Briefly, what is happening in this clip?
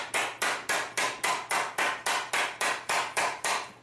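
A fast, even run of hammer blows on a steel frying-pan blank over a groove in a wooden stump, the steel plate ringing with each blow.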